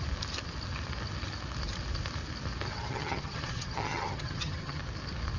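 Charcoal embers under a roasting chicken crackling and ticking faintly over steady outdoor ambience with a constant high insect-like hum and a low rumble; a brief louder sound stands out about three and a half seconds in.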